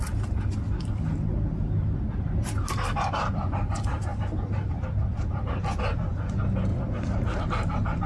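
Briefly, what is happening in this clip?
A dog panting in a steady rhythm.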